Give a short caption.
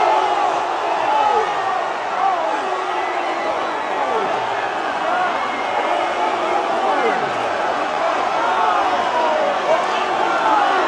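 Arena crowd yelling and cheering as a boxer is knocked down and the fight is stopped, many voices overlapping.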